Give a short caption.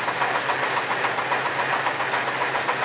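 Small flat-die pellet mill and its drive engine running under load as ground bark is fed in, a steady mechanical drone with a rapid, even beat.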